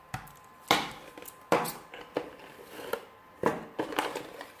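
Cardboard box and plastic adapters being handled on a table: about six knocks and scrapes at uneven intervals as the adapters are set down and the box's inner packing is lifted out.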